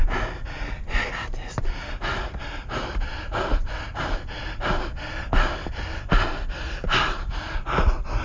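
A runner's hard, rapid breathing, a gasp on each breath, about two a second, while running up steep railway-tie stairs, with footsteps on the wooden steps.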